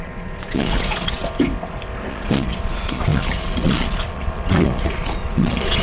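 Fishing reel being cranked while fighting a striped bass, a soft repeated sound about once a second, over wind and water noise and a faint steady hum.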